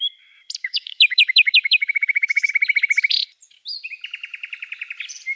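Songbird singing two phrases. The first is a short whistle, a run of falling notes, then a fast even trill ending in a sharp note. After a brief pause comes a second, softer rapid trill.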